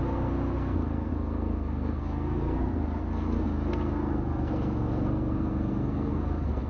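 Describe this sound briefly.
ATV engine running steadily under way, its pitch rising and falling gently with the throttle.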